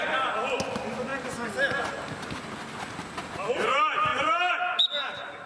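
Football kicked on artificial turf, with a sharp thump about four and a half seconds in, among players' shouts inside an inflatable sports dome.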